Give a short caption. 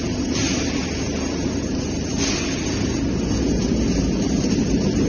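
Electric welding arc burning steadily on a steel pipe joint.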